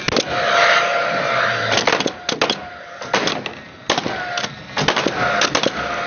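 Framing nail gun firing nails into timber, tacking two girder trusses together to laminate them. About a dozen sharp shots come in quick runs of two or three, with a faint hum between them.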